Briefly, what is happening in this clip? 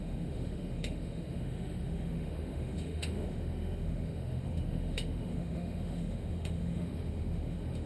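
Sea Ray 330 Sundancer cruiser's inboard engines idling with a steady low hum, heard through the bow-mounted camera. A few sharp clicks are scattered through it.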